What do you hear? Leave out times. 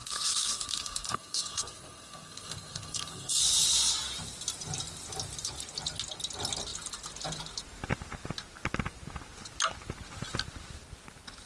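Small twigs crackling and popping as they burn in an open-doored metal wood stove.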